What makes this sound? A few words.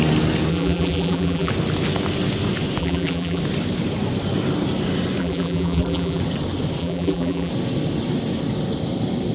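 motorbike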